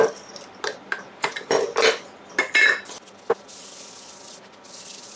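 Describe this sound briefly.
Metal tin of microcrystalline wax being handled.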